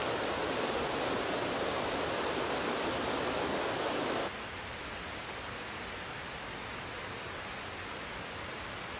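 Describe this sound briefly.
Steady rush of flowing water from a stream or waterfall, with small birds chirping over it now and then.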